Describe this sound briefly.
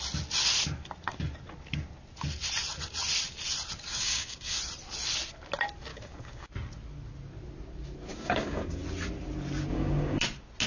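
Rough scrubbing noise in two long stretches as a rusty level is worked in a foaming cleaning bath.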